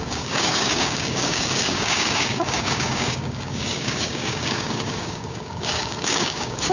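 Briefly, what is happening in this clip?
Hens scratching and pecking through dry fallen leaves, a crisp crackling rustle that comes in irregular bursts.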